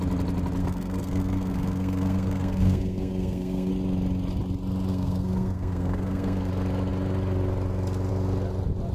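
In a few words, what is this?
lawn mower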